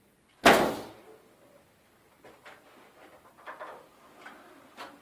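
Pneumatic nail gun firing once about half a second in, driving a nail into the wooden arch: a sharp crack with a short hiss of exhaust air. Faint knocks and rattles follow.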